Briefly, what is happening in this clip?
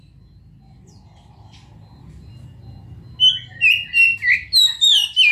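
Oriental magpie-robin (kacer) singing.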